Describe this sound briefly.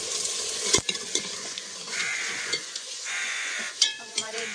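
Potato cubes sizzling in hot ghee and masala in an aluminium pot over a wood fire, stirred with a steel ladle.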